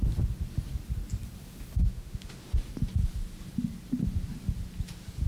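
Irregular low thumps and knocks of a handheld microphone being handled, with the strongest thump about two seconds in, over a steady low hum from the sound system.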